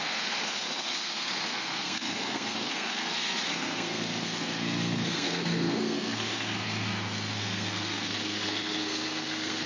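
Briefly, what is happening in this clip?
Thunderstorm wind and heavy rain making a loud, steady rushing noise.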